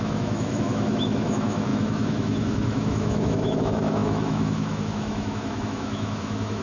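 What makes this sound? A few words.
engine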